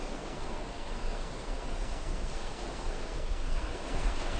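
Steady wind buffeting the microphone over choppy open water lapping around a wading angler.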